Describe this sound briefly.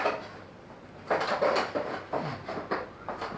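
Cloth cleaning cover being pulled and tucked around a wall-mounted air conditioner's indoor unit: irregular rustles and soft knocks against the plastic casing.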